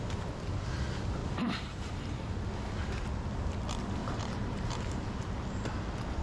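Steady low rumble of city traffic with faint footsteps on concrete. A short vocal sound rising in pitch, like a grunt at the top of a climb, stands out about one and a half seconds in.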